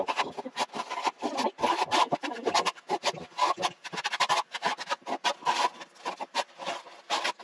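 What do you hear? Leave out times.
Hand and power-tool work on aerated concrete while fitting flush-mount electrical boxes. Irregular knocking and scraping.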